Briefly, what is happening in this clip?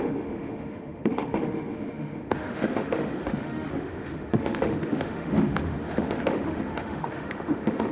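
New Year's fireworks and firecrackers going off across a city: a steady run of sharp bangs and crackling.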